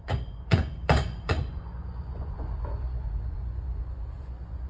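Hammer driving nails into timber formwork: four sharp, ringing strikes about 0.4 s apart that stop about one and a half seconds in, followed by a steady low rumble.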